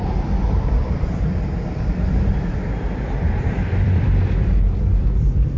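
Road and engine noise heard inside a moving car: a steady low rumble of tyres and engine, growing a little louder about three and a half to four and a half seconds in.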